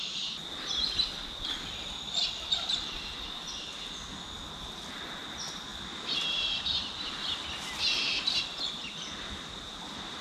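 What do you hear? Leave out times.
Insects chirring steadily at a high pitch.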